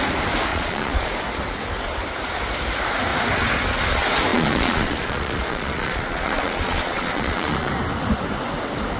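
Sea waves breaking and washing over jetty rocks, the surge swelling about three and a half seconds in, with wind buffeting the microphone.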